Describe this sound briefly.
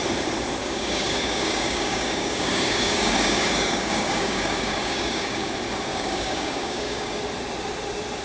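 Running sound of a JR Kyushu 305 series subway train heard inside a motor car: wheels on the rails with the Toshiba permanent-magnet traction motors and their inverter, over air-conditioning noise.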